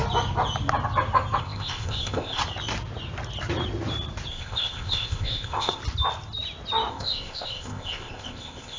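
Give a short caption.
Ducklings peeping.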